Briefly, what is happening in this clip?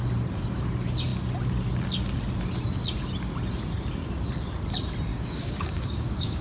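Outdoor ambience in rain: a steady soft wash of noise with small birds chirping continuously, and a few sharp ticks.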